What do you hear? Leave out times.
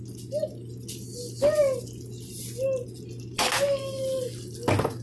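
Thick Alfredo sauce bubbling in a frying pan, with a few short gloopy pops.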